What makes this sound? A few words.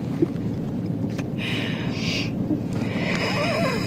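spray can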